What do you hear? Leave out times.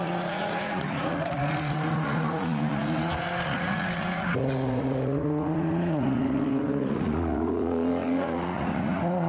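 Modified car engines revving and accelerating away one after another. The pitch climbs and drops back repeatedly as each car pulls off and blips through the revs, with abrupt changes where it cuts between cars.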